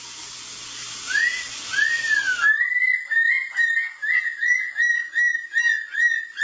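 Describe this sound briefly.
Shower spray running.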